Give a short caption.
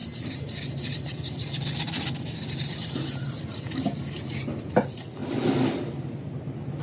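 Steady rasping and rubbing on metal over a low steady machine hum.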